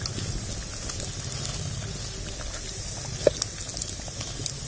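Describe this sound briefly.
Hot oil sizzling steadily around medu vadai deep-frying in a pan, with scattered sharp pops and clicks. The vadais are cooked through to a medium brown and are being lifted out.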